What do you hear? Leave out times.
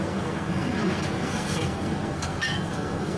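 Metal tongs clinking a few times against a stainless stock pot and frying pan as cooked pasta is lifted across, over the steady drone of a commercial kitchen's ventilation.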